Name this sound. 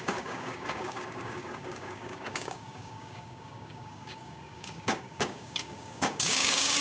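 impact wrench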